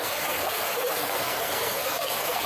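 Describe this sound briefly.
Shallow stream flowing over stones: a steady rush of moving water.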